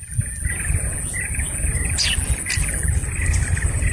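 Birds chirping in a continuous chatter over a thin, steady high-pitched whine and a low rumble.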